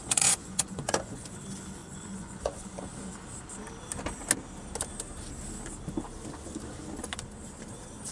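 Car driving along a snow-packed street, heard from inside the cabin: a steady low road and engine hum with a scatter of sharp clicks and knocks, the loudest cluster about half a second in.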